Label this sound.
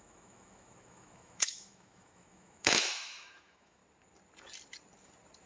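pistol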